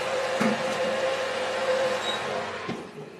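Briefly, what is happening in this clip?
Oven running with a steady whir and hum, with a couple of knocks as the baking tray goes in.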